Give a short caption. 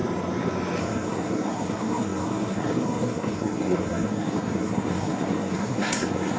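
Room tone.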